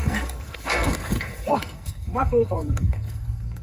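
A few short wordless vocal cries or groans, with scattered sharp knocks and scuffling at the start and about a second in.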